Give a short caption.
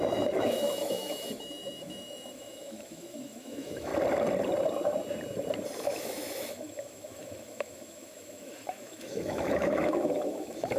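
Scuba diver breathing through a regulator underwater.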